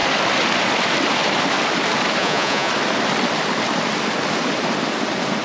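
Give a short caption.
Water of a rocky creek rushing and cascading over boulders and small falls.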